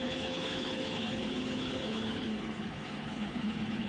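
A steady low hum that holds an even pitch, with no parrot calls standing out.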